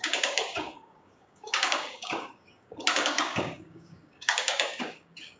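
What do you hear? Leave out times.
Hand ratchet die stock cutting threads on a metal pipe.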